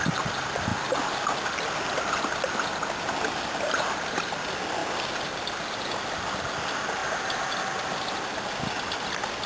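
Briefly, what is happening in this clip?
Water sloshing and splashing as a dog stands in a small paddling pool and paws at the water.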